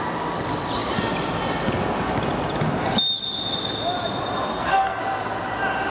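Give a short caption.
A basketball dribbled and bouncing on a hardwood gym court during play, with people's voices calling out across the court throughout.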